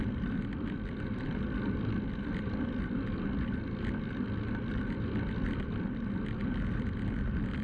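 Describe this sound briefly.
Wind rushing over the microphone of a handlebar-mounted action camera on a moving road bike, with tyre noise on asphalt, loud and steady.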